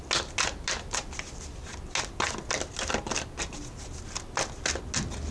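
A deck of tarot cards being handled and shuffled by hand: irregular crisp card snaps and slaps, several in quick clusters.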